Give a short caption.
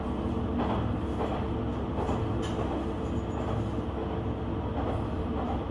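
KiHa 120 diesel railcar running.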